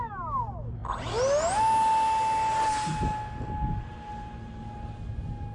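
Electric ducted fan of a 3D-printed RC F-16 jet: its whine slides down, then about half a second in climbs sharply to a high, steady full-throttle whine. The whine holds loudest for about a second, then continues steady and fading as the plane flies off after launch.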